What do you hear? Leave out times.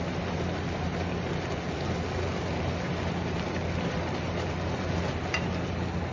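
Instant yakisoba noodles simmering in a little water in a frying pan, a steady bubbling hiss, with long wooden chopsticks stirring through them.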